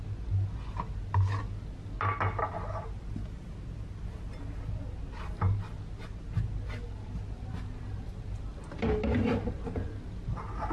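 Chopped garlic being gathered and scraped off a cutting board into a bowl of meat: rubbing and scraping with clusters of clattering knocks from the board against the bowl, loudest about two seconds in and again about nine seconds in.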